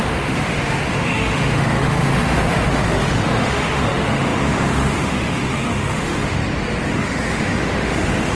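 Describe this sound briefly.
Road traffic.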